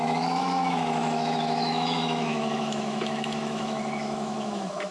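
RC scale crawler's electric motor and gear drive whining steadily under load as it climbs, fading as it pulls away and stopping about four and a half seconds in.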